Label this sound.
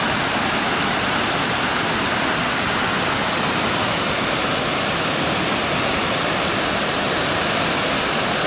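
noise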